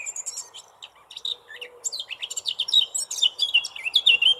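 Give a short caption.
Eurasian blackcap singing: several phrases of fast, varied warbling with short pauses between them, over a faint steady background hiss.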